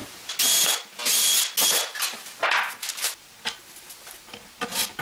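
Cordless drill running in two short bursts about half a second in, driving screws for cabinet handles, with a steady high whine in each burst. Lighter knocks and clicks of cabinet doors and drawers follow.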